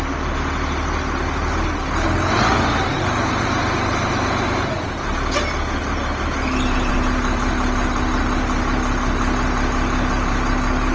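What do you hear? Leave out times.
1997 Ford F800 truck engine idling steadily, punctuated by a few short sharp sounds.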